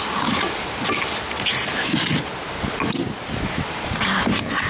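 Close handling noise: irregular rubbing and scraping with a few sharp clicks.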